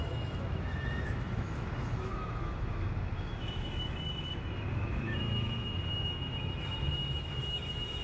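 Steady din of road traffic. A thin, high-pitched whine sounds over it from about three and a half seconds in until near the end.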